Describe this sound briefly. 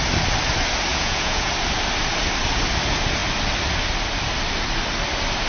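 Dancing water fountain: rows of vertical jets spraying and splashing back into the basin, a steady rush of water.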